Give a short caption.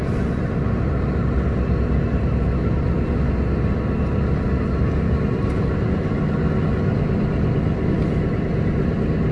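Lorry engine running with a steady low rumble.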